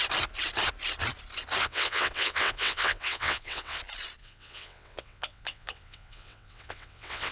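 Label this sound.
saw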